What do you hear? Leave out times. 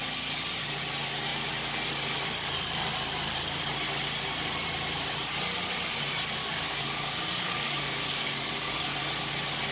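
Core Cut concrete saw running steadily while its diamond blade cuts concrete: a constant engine drone with a slightly wavering whine over a dense grinding hiss.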